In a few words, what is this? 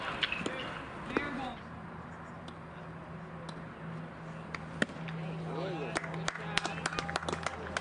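baseball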